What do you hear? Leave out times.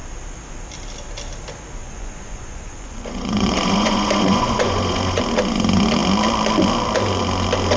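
Cobra heavy-duty leather sewing machine stitching through two glued layers of harness leather.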